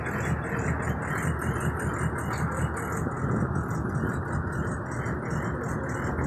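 Chevy 3500 dually's 6.5 turbo diesel V8 idling steadily.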